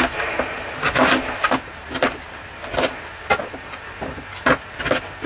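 A chef's knife chopping peeled sweet potato into cubes on a plastic cutting board: a series of sharp, uneven knocks as the blade cuts through and strikes the board, roughly one a second.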